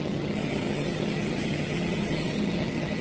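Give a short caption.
Small motor scooter's engine running at a steady cruise while being ridden, a hum that holds one pitch.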